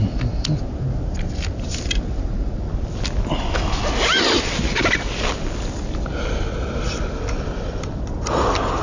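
Scattered small clicks and scrapes, with a loud, quick zip-like pull about four and a half seconds in and a shorter one about five seconds in.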